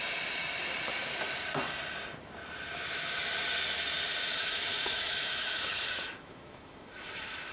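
Python (Python molurus) hissing: long steady exhaled hisses, broken by a short pause about two seconds in and a longer one near six and a half seconds in. A single faint click about one and a half seconds in.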